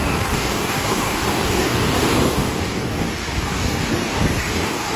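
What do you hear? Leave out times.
Small waves breaking and washing up a sandy shore, with wind buffeting the microphone and the voices of a crowded beach behind.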